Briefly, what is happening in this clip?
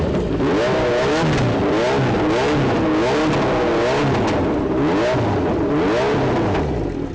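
Kawasaki Z900 inline-four engine revved through an SC Project twin-outlet slip-on silencer.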